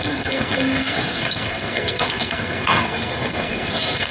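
Hinche-leaf fritters deep-frying in hot oil in a kadai: a steady sizzling hiss, with a few sharp clicks about a second in, near three seconds and at four seconds.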